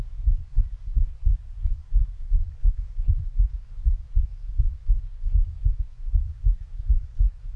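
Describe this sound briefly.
A human heartbeat picked up through the belly, with the abdomen close against the microphone. It is a steady, even rhythm of low, dull thumps.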